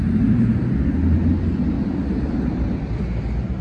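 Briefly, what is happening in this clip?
Road traffic on a multi-lane city street.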